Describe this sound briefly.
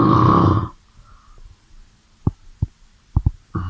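Snoring in sleep.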